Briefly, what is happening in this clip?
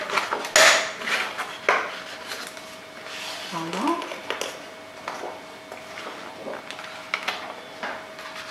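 Paper trimmer worked on black cardstock.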